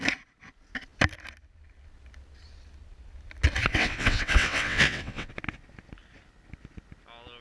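Hands working the zippered fabric shroud of an RC truck, opening it: handling clicks and scrapes, with a louder rustling, scraping burst about three and a half seconds in.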